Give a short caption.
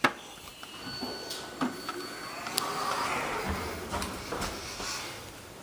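Sliding stainless-steel doors of a 1976 Otis Series 5 hydraulic elevator opening and closing, with a steady hum and rustle of door equipment and several sharp clicks and knocks.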